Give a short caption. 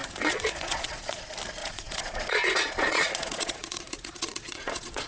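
Aluminium cooking pot clanking as it is set on a clay charcoal stove.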